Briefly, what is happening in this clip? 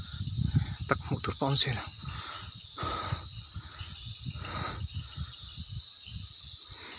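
A steady, high-pitched chorus of night insects.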